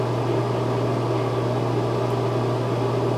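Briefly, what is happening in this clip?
Steady, unchanging machine hum: a strong low drone with an even airy rushing noise over it, like a running fan or motor.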